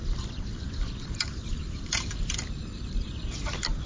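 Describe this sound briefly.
Fishing reel clicking: scattered sharp clicks.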